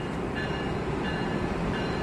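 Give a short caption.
Passenger trains rolling past on the rails.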